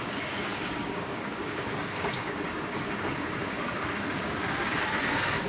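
Steady road traffic noise from motorbikes, scooters and other vehicles passing close by, engine rumble and tyre hiss, getting a little louder near the end.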